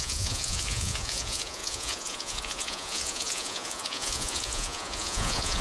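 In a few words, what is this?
frying bacon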